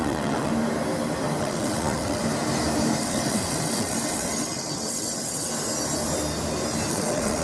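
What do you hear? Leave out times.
Autorack freight cars rolling past, a steady loud rumble of steel wheels on the rails.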